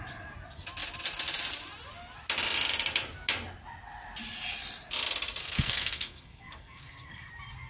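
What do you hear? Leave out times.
A sliding screen door rattling along its track in several strokes.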